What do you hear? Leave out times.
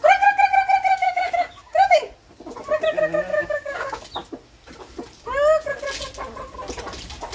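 Chickens calling: a few drawn-out, wavering squawks.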